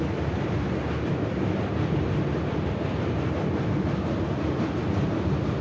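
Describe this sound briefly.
Passenger train running at speed across a steel truss bridge, heard at an open doorway: a steady rumble and clatter of wheels on the rails, with rushing air.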